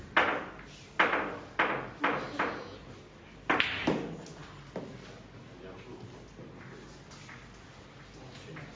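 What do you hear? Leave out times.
Billiard balls rolled by hand in boccette clicking sharply against one another and against the cushions.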